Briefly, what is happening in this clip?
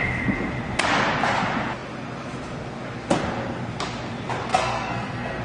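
Baseballs smacking into catchers' leather mitts during pitching practice.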